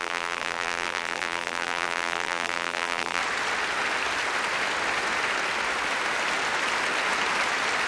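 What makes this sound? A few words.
applause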